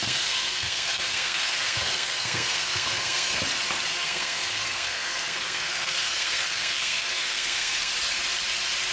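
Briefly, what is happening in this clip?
Marinated chicken sizzling in a hot frying pan.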